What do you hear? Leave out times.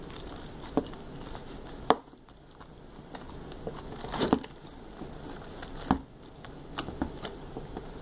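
A small zippered cloth pouch being handled and closed over a plastic case: rustling, with a few sharp clicks and knocks and light jingling of its metal clip.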